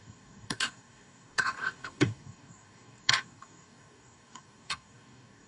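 Hand trowel spreading thick tile mortar on a concrete paver: a series of short, irregular scrapes and clicks as the blade is dragged and tapped across the stone.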